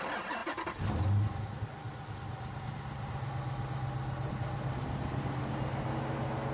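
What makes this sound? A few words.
car engine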